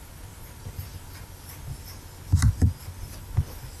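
Two sharp computer mouse clicks about a quarter second apart, then a softer click, over faint room hiss.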